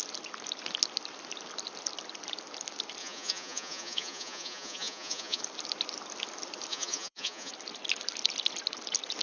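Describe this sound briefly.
Light rain pattering: a steady crackle of many small drops.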